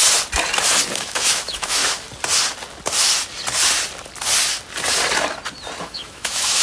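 A stiff plastic-bristled push broom sweeping over dry, dusty dirt ground: brisk, repeated scratchy swishes, about one to two strokes a second.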